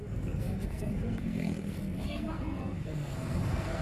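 Steady road and engine rumble inside a moving car's cabin, with voices talking over it.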